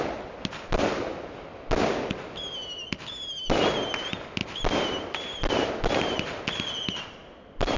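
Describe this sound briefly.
Aerial fireworks going off in a rapid barrage.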